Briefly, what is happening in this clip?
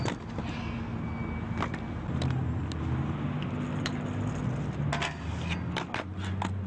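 Aggressive inline skates rolling over concrete and grinding along a metal handrail, with a string of sharp clacks and knocks from the skates hitting the rail and landing, over repeated attempts.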